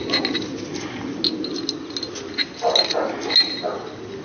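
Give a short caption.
Light metallic clicks and clinks as the return springs are stretched and hooked onto a pair of Honda ATC70 drum brake shoes, spring and shoe knocking together, some strikes leaving a short high ring.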